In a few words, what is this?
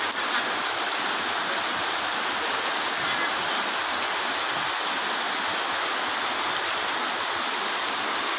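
river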